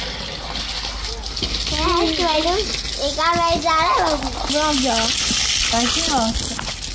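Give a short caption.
Voices talking on and off in short phrases.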